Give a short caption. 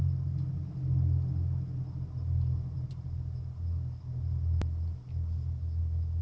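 A steady low rumble runs underneath, swelling and easing.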